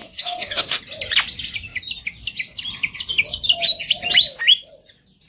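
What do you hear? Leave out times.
Malaysian pied fantail singing in long bursts of rapidly repeated high notes.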